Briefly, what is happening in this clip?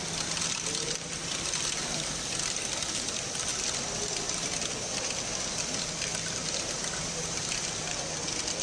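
LEGO Great Ball Contraption modules running: small electric motors and plastic gears whirring, with steady dense clicking and clattering of plastic balls through the lifts and chutes, over the background chatter of a crowd in a large hall.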